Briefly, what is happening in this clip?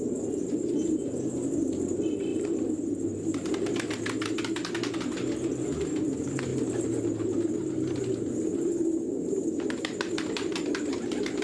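A flock of fancy pigeons cooing continuously as a dense, overlapping low chorus.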